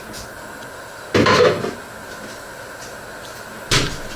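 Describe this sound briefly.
Kitchen cabinet being opened and shut.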